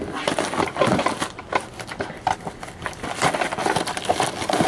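Plastic shrink-wrap crinkling and cardboard rustling as a sealed box of trading cards is torn open by hand, in a run of irregular crackles.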